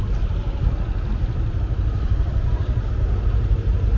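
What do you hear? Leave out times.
City street traffic.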